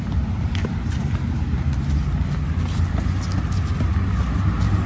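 Footsteps of several people walking on a paved path: scattered light taps and scuffs over a steady low rumble.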